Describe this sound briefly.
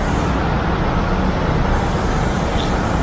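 Steady hum of city traffic, an even wash of noise with a low rumble and no distinct events.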